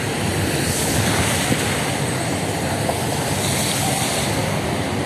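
Heavy rain falling: a steady, even downpour hiss.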